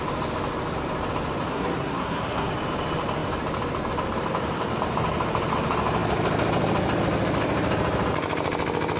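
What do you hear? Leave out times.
Small engine of a truck-mounted power sprayer pump running steadily with a rapid pulsing beat as it pumps sanitizer out through a spray hose.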